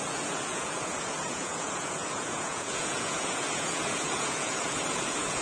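Steady rain falling, an even hiss of rainfall that gets a little louder about two and a half seconds in.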